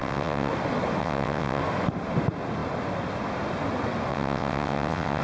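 Two sharp bangs from distant aerial firework shells bursting, a little under half a second apart about one and a half seconds in, over a steady wash of background noise.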